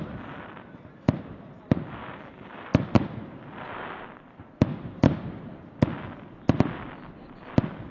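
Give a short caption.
Aerial fireworks display.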